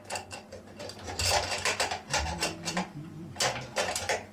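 Metal fittings clicking and clinking against the stainless steel top of a Cornelius-style keg as they are worked by hand: a run of irregular sharp clacks.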